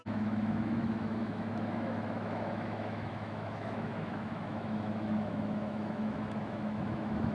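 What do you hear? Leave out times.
Super Puma helicopter running close by in a low hover.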